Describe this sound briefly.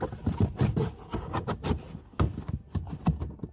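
Felt boot side trim lining being pushed and pressed into place by hand: irregular rustling and soft knocks.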